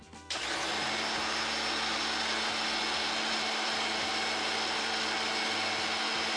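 Electric Inalsa mixer grinder running with cooked tomato-onion red chutney in its small steel jar: a steady rush with a constant hum, starting about half a second in and cutting off suddenly some six seconds later.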